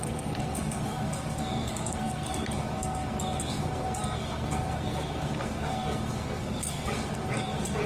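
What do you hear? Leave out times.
Dogs at play whimpering and yipping in short calls.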